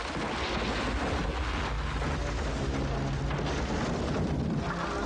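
Film soundtrack: a loud, steady rushing roar like pouring water or strong wind, with sustained orchestral chords coming in about halfway through.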